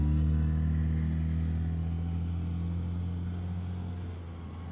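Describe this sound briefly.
Mercury outboard motor on an inflatable dinghy idling.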